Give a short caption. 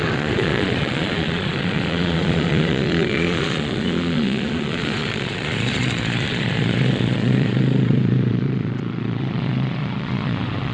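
Busy road traffic close by: trucks, cars and motorcycles passing with their engines running, a steady loud wash of engine and tyre noise.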